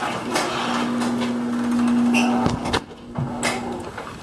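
Motorized garage door opener raising the door: a steady mechanical run with a hum, ending with a clunk as it stops about three seconds in.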